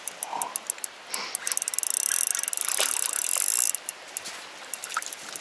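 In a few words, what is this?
fishing reel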